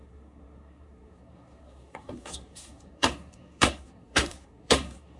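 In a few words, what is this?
mold tapping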